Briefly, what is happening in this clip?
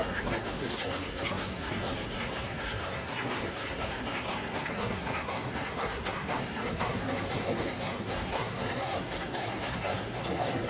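Narrow-gauge coal-fired steam train running, heard from an open-sided passenger car: a steady clatter of wheels on the rails.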